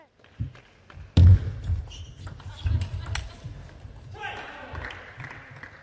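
Sounds of a table tennis hall between points: a heavy thud about one and a half seconds in, a few light sharp clicks of the ball, and short snatches of a voice.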